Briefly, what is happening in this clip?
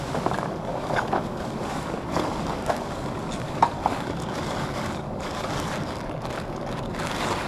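Black plastic bin bags rustling and crinkling as a gloved hand rummages through them in a large plastic bin, with a few sharp cracks or knocks scattered through. A steady rushing noise runs underneath.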